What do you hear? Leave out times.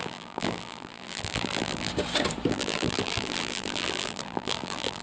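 Crackling, scraping and clicking as a rigid insulation panel, its edges beaded with spray foam, is handled and pushed into a tight framed opening.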